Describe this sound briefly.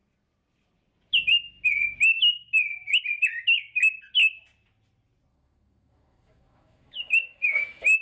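Red-billed leiothrix (Pekin robin) singing.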